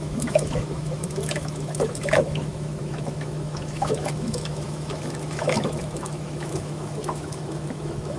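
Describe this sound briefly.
Water trickling and lapping with a steady low hum underneath, and scattered small clicks as a baitcasting reel is cranked against a hooked catfish.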